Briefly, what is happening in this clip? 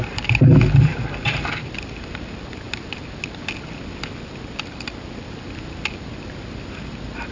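Dogs moving about in snow right by the camera.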